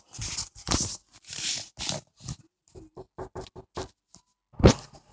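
Handling noise from a handheld camera being carried while someone walks: rustling, bumps and footsteps, then a few loud knocks near the end.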